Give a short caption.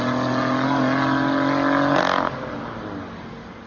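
BMW i8's turbocharged three-cylinder engine through a valvetronic exhaust with catless downpipe, accelerating hard with quick upshifts, the note climbing in pitch between each shift.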